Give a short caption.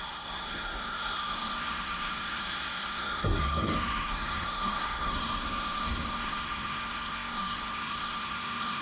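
Machine-room equipment of a 1942 Siemens elevator.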